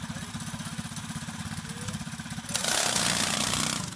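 Engines of a quad ATV and a small-engine go-kart running side by side, then opened up hard about two-thirds of the way in, turning louder and rougher for about a second.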